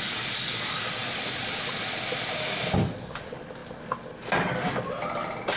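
Kitchen tap running water into a sink, shut off abruptly about two and a half seconds in, followed by a few short knocks.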